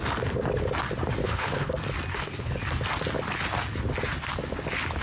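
Footsteps through grass and brush: a steady run of soft, irregular crunches as a person walks.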